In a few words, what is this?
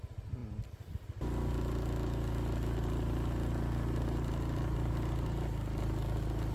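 motorbike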